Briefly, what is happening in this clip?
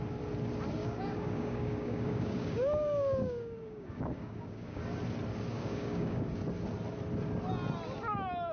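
Banana boat ride at speed: wind buffets the phone microphone over rushing water, with the towing speedboat's engine droning steadily underneath.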